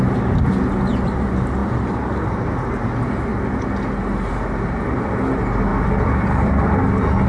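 Steady low drone of a formation of military aircraft approaching overhead, growing slowly louder toward the end.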